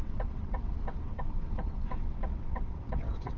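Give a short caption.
Inside a truck cab.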